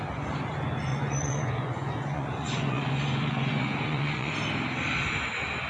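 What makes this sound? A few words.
vehicle engine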